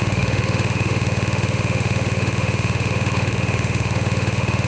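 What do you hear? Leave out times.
A small boat's motor running steadily at an even speed, a constant low drone with no change in revs.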